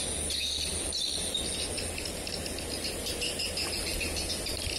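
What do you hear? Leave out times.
Outdoor ambience of insects trilling steadily at a high pitch, with scattered bird chirps.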